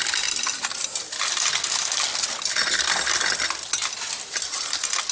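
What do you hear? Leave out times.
A spoon chained to a wooden table clinking against a bowl while the steel chain links rattle and scrape on the tabletop.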